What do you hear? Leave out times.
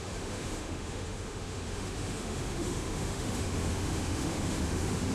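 Freight train of autorack cars rolling past close by.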